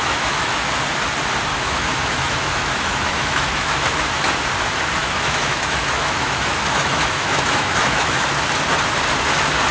Soundscapes > Nature
Gentle spring rain may 05/02/2023
Gentle spring rain
country, field-recording, nature, rain, rural, spring